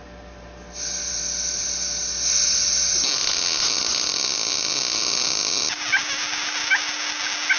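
MIG welding arc on thin steel tubing, from a Blue Demon BLUEARC 140MSI 110 V inverter, sizzling steadily with a crackle. It starts about half a second in and runs in several stretches that shift in character. The even sizzle is the sound of a good weld, made with the shielding gas turned down from too high a flow that had caused porosity.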